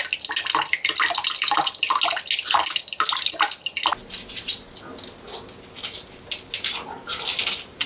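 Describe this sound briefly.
A run of kitchen handling sounds: utensils clicking and knocking against pots, cups and dishes, with a wooden spoon scraping in a ceramic cup.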